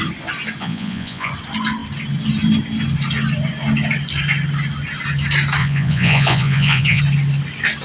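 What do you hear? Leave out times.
Kittens and cats eating together, a patter of small wet clicks and smacks from their chewing. A low hum comes and goes underneath.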